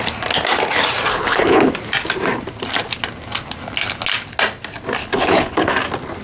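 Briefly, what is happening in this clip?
Clear plastic clamshell packaging of a soft frog lure being crinkled, bent and torn open by hand.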